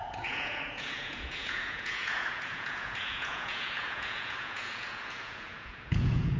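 Table tennis ball taps in a large sports hall, over a steady hiss. A louder low sound starts about six seconds in.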